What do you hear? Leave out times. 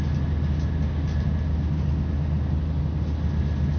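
Cabin noise inside a Tokaido Shinkansen N700 series Nozomi running at high speed: a steady low rumble.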